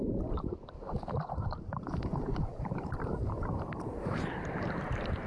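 Stream water sloshing and gurgling right at the microphone, with many small splashes and bubbling as water washes over a camera held at the surface.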